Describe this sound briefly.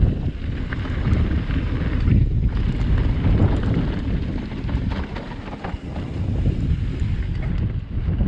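Wind buffeting the microphone of a camera riding along on a Trek Slash 8 mountain bike going downhill, mixed with the uneven rumble and rattle of the bike and its tyres over rough, rain-wet trail.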